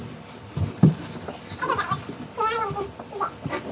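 A few short, high-pitched wordless vocal calls, following a couple of low bumps in the first second.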